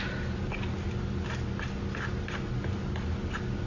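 A metal spoon scraping sticky marshmallow and crisped-rice cereal mix off a wooden spoon into a baking dish: a scatter of short, soft crunchy clicks over a low steady hum.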